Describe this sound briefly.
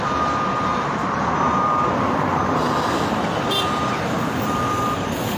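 Steady street traffic noise.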